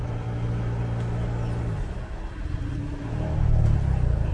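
City bus running: a steady low hum with even tones breaks off about two seconds in, then a low rumble swells, loudest near four seconds in.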